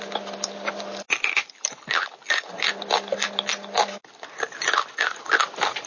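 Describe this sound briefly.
Close-up wet mouth sounds: rapid lip and tongue clicks, smacks and chewing noises.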